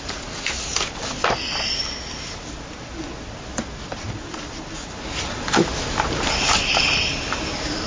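Pages of a large picture book being turned and pressed flat: paper rustling with several sharp taps and slaps of the pages, the loudest about a second in.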